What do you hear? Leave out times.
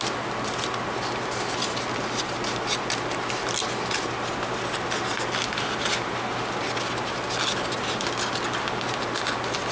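Folded paper being handled and creased by hand: scattered light crinkles and clicks over a steady hiss.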